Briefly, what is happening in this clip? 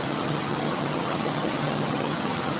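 Siklawa waterfall, water pouring down a series of rock steps in a steady, even rush that does not change.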